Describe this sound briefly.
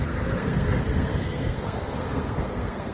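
Sea waves breaking and washing up on a beach, with wind buffeting the microphone.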